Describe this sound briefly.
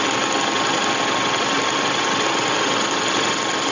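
Fritz Werner milling machine running an end mill through steel in one continuous cut: a loud, even cutting noise with a steady high tone over it.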